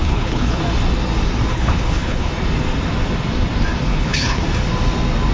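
Steady low rumble inside a moving vehicle, with a single short click about four seconds in.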